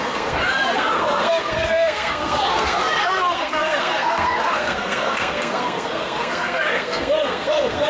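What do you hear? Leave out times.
Ringside crowd of spectators, many voices shouting and chattering over one another, loud and continuous.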